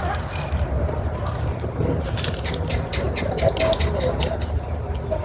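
Crickets and other insects chirring steadily in high, even tones, with scattered light clicks and rustles in the brush.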